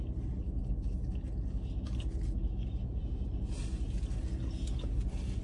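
Steady low rumble inside a parked car's cabin, with the engine running. A few faint small clicks and rustles are heard over it.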